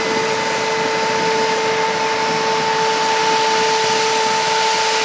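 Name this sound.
jet engine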